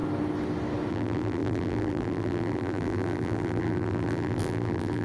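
Steady low mechanical hum of an idling engine, with a few short clicks about four and a half seconds in.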